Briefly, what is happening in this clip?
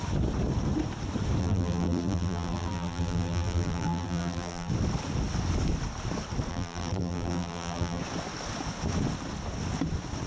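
Wind buffeting the microphone and water rushing and splashing along the hull of a Taipan sailing catamaran moving at about 10 to 13 knots.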